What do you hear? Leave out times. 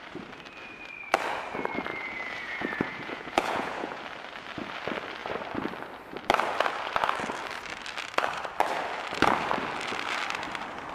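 Aerial fireworks going off.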